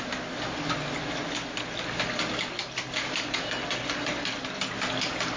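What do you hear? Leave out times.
Wire whisk beating barbecue sauce in a plastic bowl.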